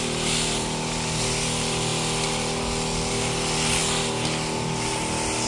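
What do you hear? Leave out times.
Motorized pesticide sprayer running steadily, its pump drone under the hiss of spray from a hand-held wand nozzle. The hiss swells and eases a little as the spraying is directed over the garlic plants and soil.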